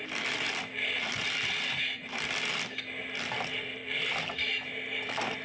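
Toy radio-controlled monster truck's small electric motor and gearbox whirring, surging on and off as it drives back and forth over a plastic ramp.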